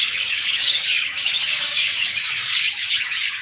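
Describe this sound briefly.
Budgerigars chattering without pause, a dense mass of overlapping chirps and warbles.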